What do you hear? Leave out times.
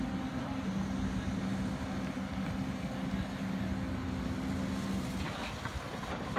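Hidromek HMK230 H4 crawler excavator's diesel engine running steadily under hydraulic load as it digs and swings.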